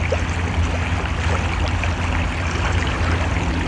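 Steady outdoor background noise: an even low rumble with a faint hiss over it, with no distinct events.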